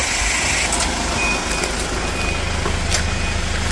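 Forklift running with a steady low rumble, its warning beeper giving a short, faint high beep about once a second from about one and a half seconds in.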